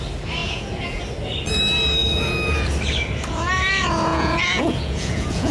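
Calico kitten meowing: a long meow that rises and falls about three and a half seconds in, followed at once by a shorter one.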